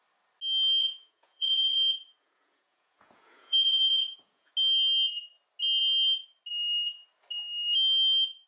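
Two carbon monoxide detectors sounding their alarms with shrill, half-second beeps at slightly different pitches: two beeps, a short pause, then about one beep a second. They have been set off by carbon monoxide trapped in the sealed test box, at about 350 ppm.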